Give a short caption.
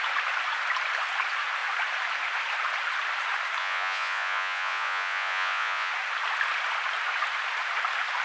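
Steady, even hiss without distinct events, as picked up by a trail camera's microphone.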